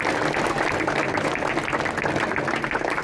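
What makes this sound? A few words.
crowd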